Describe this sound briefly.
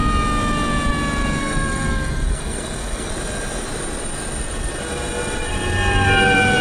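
Ambulance siren wailing in two long cycles, each rising and dipping before a slow fall in pitch, over a low engine rumble.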